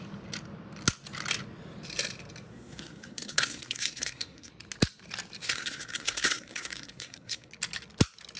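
Plastic toy E5 series Shinkansen trains clicking and knocking as they are handled and coupled together: an irregular string of small clacks with a few sharper knocks.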